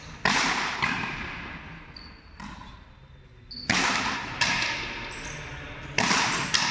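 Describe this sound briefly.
A frontenis rally: the hard rubber ball is struck by racquets and smacks off the front wall.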